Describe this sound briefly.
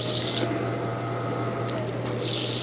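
Water spraying from the handheld head of a Deerfamey battery-powered portable shower and splashing on a hand and sandy ground.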